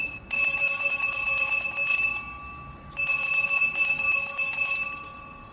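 Town crier's handbell rung rapidly, the clapper striking over and over on a clear ringing tone. It comes in two long bursts, each dying away before the next, with a third starting at the very end.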